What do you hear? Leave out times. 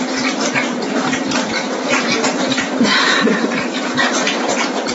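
Bull terrier puppies eating together: many rapid, overlapping wet lapping, chewing and smacking sounds.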